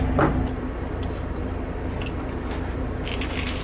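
Two sharp clicks of chopsticks against a bowl, followed by a quiet room with a few faint ticks and a soft rustle near the end.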